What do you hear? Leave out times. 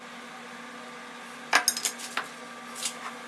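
A few light clicks and clinks.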